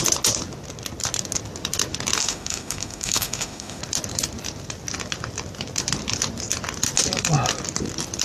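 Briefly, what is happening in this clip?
Nodya (long-log campfire) burning, with dense irregular crackles and snaps from the wood over a steady hiss of flame.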